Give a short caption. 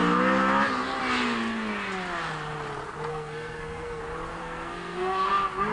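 Honda S2000's four-cylinder engine under hard acceleration on an autocross run.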